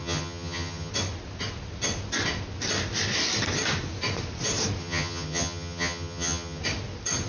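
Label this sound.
ticking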